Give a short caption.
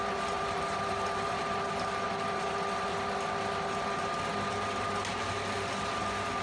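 Old Hahn & Kolb metal lathe running, its motor and gearing giving a steady mechanical whine, with a couple of sharp clicks along the way.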